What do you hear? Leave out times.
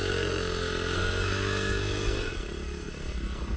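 Honda XR dirt bike's four-stroke single-cylinder engine running while being ridden slowly.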